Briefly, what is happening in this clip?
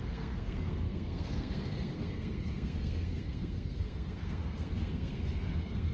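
Freight train of covered grain hopper cars rolling past close by: a steady, loud, low rumble of steel wheels on the rails.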